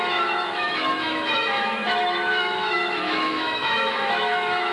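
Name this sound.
church bells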